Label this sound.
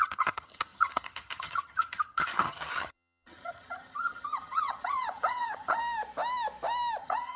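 dog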